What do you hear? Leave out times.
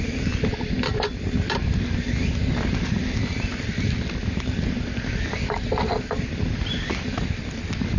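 Tableware being handled at a laid-out meal: scattered light clicks and knocks.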